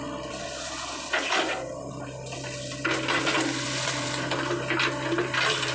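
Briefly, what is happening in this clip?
Crawler excavator's diesel engine running steadily.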